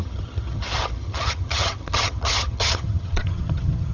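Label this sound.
wind noise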